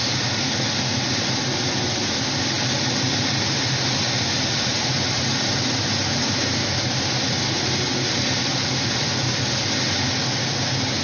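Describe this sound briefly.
Steady rush of air over a glider's canopy in flight, a loud, even cockpit wind noise.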